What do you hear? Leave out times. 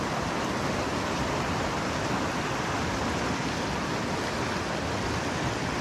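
Fast river water rushing over a shallow, rocky riffle: a steady, even rush.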